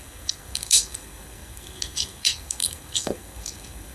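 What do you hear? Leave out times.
Pearlescent slime squeezed and folded by hand, giving irregular small wet clicks and pops.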